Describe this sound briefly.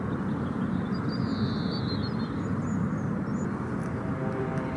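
Outdoor heathland ambience.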